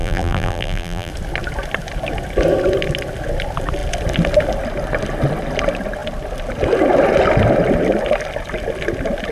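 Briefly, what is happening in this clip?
Underwater sound through a camera's waterproof housing.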